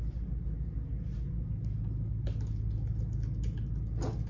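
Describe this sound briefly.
Computer keyboard typing.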